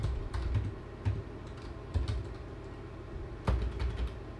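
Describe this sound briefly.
Computer keyboard typing in light, uneven keystrokes as a terminal command is entered.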